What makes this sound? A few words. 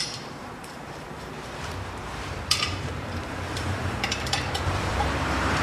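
hand tools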